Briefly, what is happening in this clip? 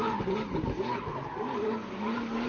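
A drift car driven hard, its engine revving up and down over and over with tyres squealing and skidding.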